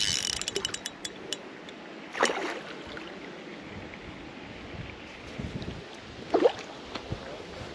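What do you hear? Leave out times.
A hooked trout splashing at the surface near the bank in a string of short separate splashes.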